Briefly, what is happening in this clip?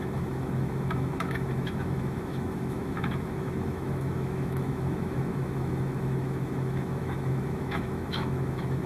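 A steady low background hum, with a few faint clicks and rustles from thin LED lead wires being twisted together by hand.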